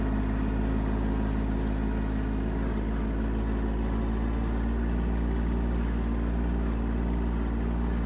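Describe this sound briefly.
Craftsman LT1500 riding lawn tractor's engine running steadily.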